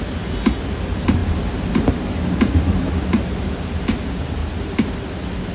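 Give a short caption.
Water dripping from an opened heat pump antifreeze valve, heard as faint separate drops.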